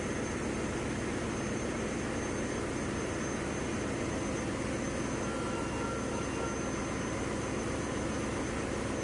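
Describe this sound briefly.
Loud, steady engine-room noise from running diesel machinery: a dense, unchanging rumble with no pauses.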